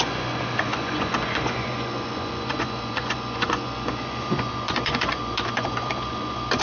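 Computer keyboard keys pressed in irregular clicks, with a quick run of presses about four and a half seconds in, over a steady faint electrical hum.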